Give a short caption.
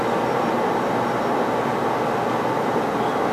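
Steady room noise with no speech: an even hiss at a constant level.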